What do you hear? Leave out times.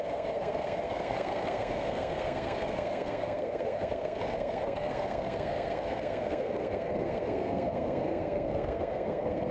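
Motorcycle riding at a steady speed: the engine running under steady wind and road noise on the onboard microphone.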